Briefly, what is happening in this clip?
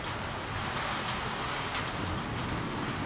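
Heavy rain pouring down: a loud, steady hiss of rain with many sharp individual drop hits standing out.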